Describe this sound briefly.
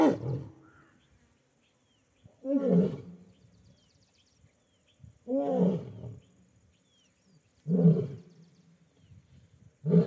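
Asiatic lions roaring in a fight.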